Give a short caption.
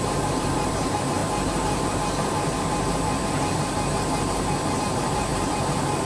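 150 W CO2 laser cutting and engraving machine running as it engraves glass: a steady mechanical whir with a constant high whine.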